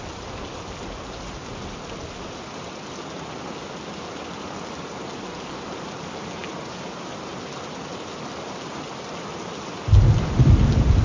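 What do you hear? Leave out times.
Steady rain drumming on a tin roof.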